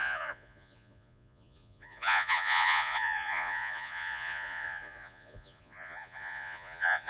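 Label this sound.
rooster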